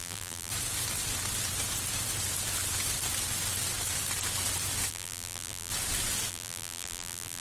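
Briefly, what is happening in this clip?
Steady hiss from a Campark T80A trail camera's microphone and recording circuit.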